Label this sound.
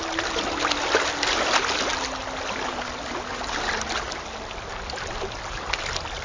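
water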